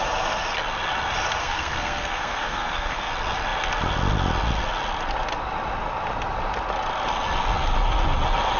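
Wind rushing over the microphone and tyre noise on asphalt from a road e-bike riding along, steady throughout, with heavier low buffeting about four seconds in and again around eight seconds.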